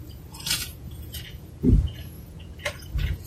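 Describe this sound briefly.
A person chewing fried fast food close to the microphone, faint.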